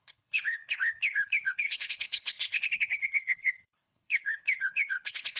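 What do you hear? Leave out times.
Cucak ijo (green leafbird) singing.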